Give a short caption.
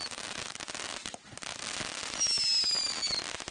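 Consumer ground fountain firework spraying sparks: a steady hiss thick with crackles and pops.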